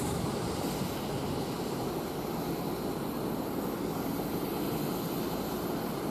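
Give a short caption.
Boeing 747-8F freighter's four GEnx-2B turbofans at takeoff thrust.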